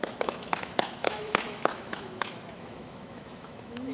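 A few spectators clapping unevenly for about two and a half seconds, the claps sharp and scattered.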